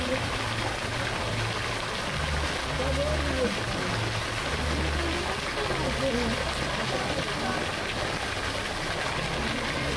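Water falling steadily into a shallow pool: a constant rushing splash, with voices faintly under it.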